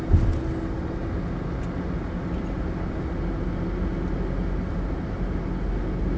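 Hurricane-force wind gusting, rumbling steadily on the microphone with a faint steady hum underneath. It cuts off suddenly near the end.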